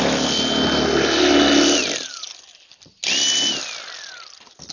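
Electric fillet knife running with a steady high whine as it cuts the bloodline from a striped bass fillet. It is let off about two seconds in and winds down with a falling whine, then gets one short burst just after three seconds that also winds down.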